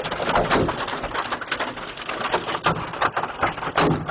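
Heavy hail, mixed with rain, pelting down: a dense, steady clatter of hailstones striking hard surfaces, made up of many sharp, irregular impacts.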